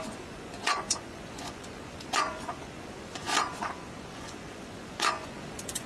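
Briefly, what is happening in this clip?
Carrot rounds sliced off by hand with a small knife dropping into a stainless-steel bowl, each landing with a short clink that rings briefly.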